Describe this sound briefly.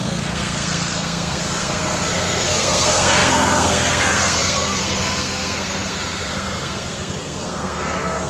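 Motor engine noise: a steady low drone, with louder swells of noise passing by several times.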